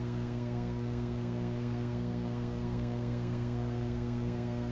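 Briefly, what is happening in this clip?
Steady low electrical mains hum, with a faint buzz of higher overtones and light hiss. It is unchanging, with no other sound.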